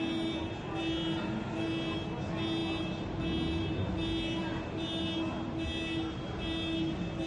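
Car alarm pulsing with a steady repeating tone, about one and a half pulses a second, over car engines running at low speed.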